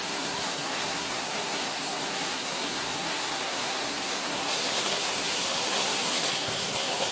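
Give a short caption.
A fast creek rushing over rocks in whitewater rapids.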